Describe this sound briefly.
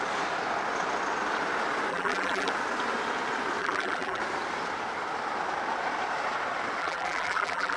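Freight train cars rolling past at close range, a tank car and a caboose at the rear of the train: a steady noise of steel wheels running on the rails.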